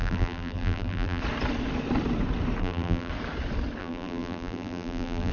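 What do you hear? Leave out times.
Mountain bike riding fast down a dirt trail, heard from a GoPro Hero 8 on the bike or rider: wind buffeting the camera microphone with a steady low rumble, over tyre noise and many small clicks and knocks of the bike rattling over the ground.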